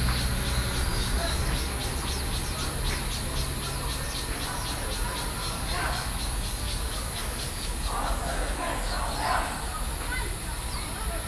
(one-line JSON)
{"title": "wugu, New Taipei City - Soldiers running cries", "date": "2012-07-03 17:42:00", "latitude": "25.08", "longitude": "121.43", "timezone": "Asia/Taipei"}